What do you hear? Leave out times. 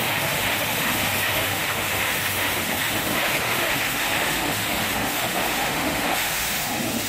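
High-pressure washer jet spraying the front grille and bumper of a truck.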